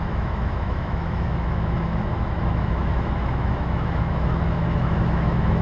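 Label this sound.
car engine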